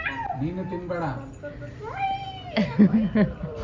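A toddler's short, high-pitched whiny calls with rising and falling pitch, mixed with adult speech.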